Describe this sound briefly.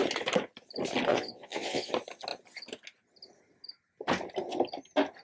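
Potting compost being scooped with a plastic cup and poured into a glass terrarium, heard as several bursts of rustling and pattering with a few knocks, separated by quiet gaps.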